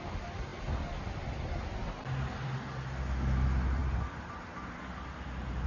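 Loud, steady outdoor rumble from wind buffeting the microphone, mixed with road traffic. It swells for about two seconds in the middle.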